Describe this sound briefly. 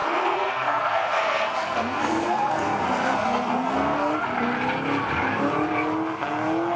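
Nissan S13 drift car's turbocharged SR20DET engine revving up and down hard while its tyres squeal and skid through a drift.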